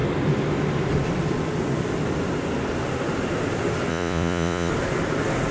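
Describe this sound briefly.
New York City Subway R179 car running on the A line, heard from inside the car: a steady rumble and hiss of wheels on the rails.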